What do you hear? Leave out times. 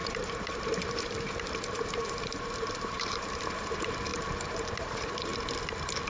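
Underwater sound picked up by a submerged camera over a coral reef: a steady wash of water with scattered sharp clicks and crackles, over a steady hum.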